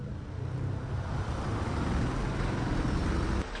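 Street traffic noise: car engines running in slow, congested city traffic, a steady rumble that swells slightly midway and cuts off abruptly near the end.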